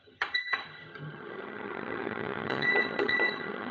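Induction cooktop's control buttons pressed three times, each press a click and a short high beep, as the power is set. After the first beep the cooktop starts up and runs with a steady whir and a low hum.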